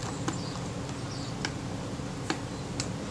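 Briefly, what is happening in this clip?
Small screwdriver working the screws that hold a Kodak Retina IIIS camera's film advance shaft: sparse faint metal clicks and scrapes, over a low steady hum.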